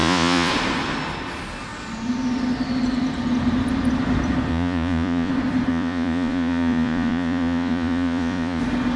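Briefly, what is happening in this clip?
Soviet-type 81-717/714 metro train at a station platform.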